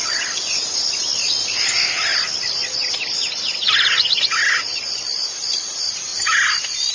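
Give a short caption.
Night-time nature ambience.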